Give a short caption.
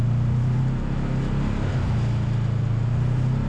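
Side-by-side UTV engine running and revving up and down under load, its pitch rising and falling in uneven surges.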